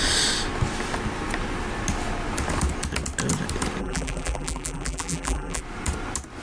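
Typing on a computer keyboard: a quick run of key clicks from about one and a half seconds in until near the end.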